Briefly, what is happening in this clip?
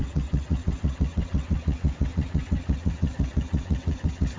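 BMW R25/3's single-cylinder four-stroke engine idling with an even exhaust beat.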